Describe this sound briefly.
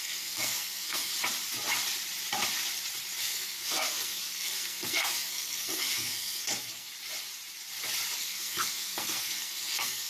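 Minced beef sizzling as it fries in a frying pan, nearly browned, while a spoon stirs it, scraping against the pan in repeated strokes over a steady hiss.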